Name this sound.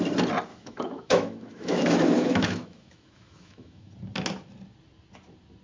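tool drawer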